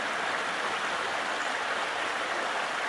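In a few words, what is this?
stream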